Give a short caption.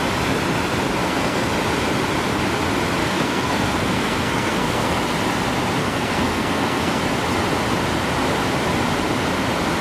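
Steady rush of the River Clyde in spate. It starts as a quieter hiss of rapids.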